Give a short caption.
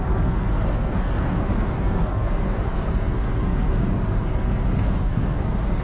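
Steady low rumble of a road vehicle on the move: engine, tyre and wind noise running without a break.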